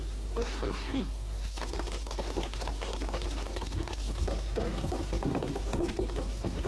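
A classroom of children getting up from wooden school desks and milling about: a dense clatter of knocks, scuffs and footsteps that starts about one and a half seconds in. A voice cries out briefly about half a second in.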